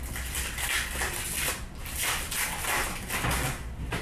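2016-17 Upper Deck Series 2 hockey cards being flipped through by hand: a run of quick, crisp card-on-card flicks and slides, about ten in all.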